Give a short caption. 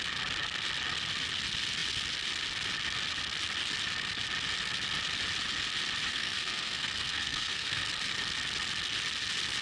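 Steady rush of wind and tyre noise from a vehicle running fast downhill on asphalt, heard from the onboard camera.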